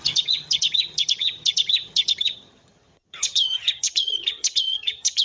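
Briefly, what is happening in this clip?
Songbird masteran recording: loud, rapid-fire phrases of fast repeated high notes and chattering trills ('tembakan rapat'). The phrases come in short spliced segments with brief gaps and sudden changes between them.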